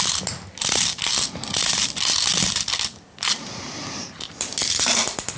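Airsoft BBs being thumbed one at a time into the top of a WE Glock 26 gas blowback pistol magazine, each one clicking past the feed lips: a string of irregular clicks, with a quicker run of them just after five seconds.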